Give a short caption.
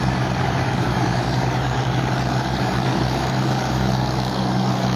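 Massey Ferguson tractors' diesel engines running hard together, pulling a heavily loaded sugarcane trolley. A steady, deep engine drone that holds without a break.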